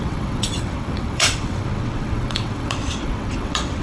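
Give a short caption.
Metal fork and spoon clinking and scraping on a ceramic plate: a scatter of sharp clinks.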